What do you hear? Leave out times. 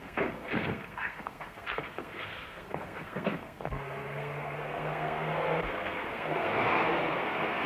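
A fistfight on an old film soundtrack.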